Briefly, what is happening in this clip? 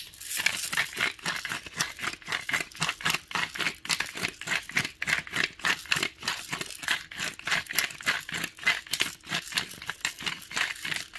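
Hand-held metal pepper mill grinding black peppercorns.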